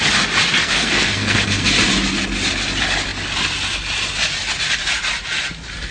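Paper napkin rustling and rubbing as it wipes a mouth and hands, a dense crackly hiss that stops shortly before the end, with a brief low hum about a second in.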